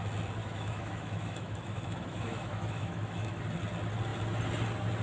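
Mitsubishi Fuso tractor head's 10DC11 V10 diesel engine running steadily in fourth gear high range, heard from inside the cab as a constant low hum.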